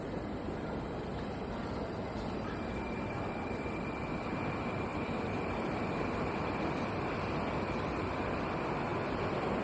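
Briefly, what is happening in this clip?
Moscow Metro train running through the station.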